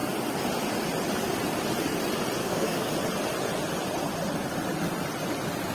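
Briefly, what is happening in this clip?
Waterfall.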